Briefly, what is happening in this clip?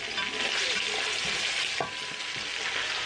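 Hot oil sizzling in a frying pan, with sharp clicks and knocks of a spatula and a food-processor bowl as blended red pepper is scraped into the pan.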